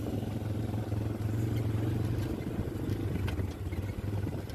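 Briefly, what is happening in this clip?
ATV quad bike engine running slowly and steadily, a continuous low drone.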